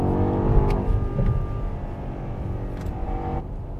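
BMW X5 M Competition's 4.4-litre twin-turbo V8 running at cruising speed on the expressway, with a steady engine note over tyre and road rumble. The sound dies down near the end.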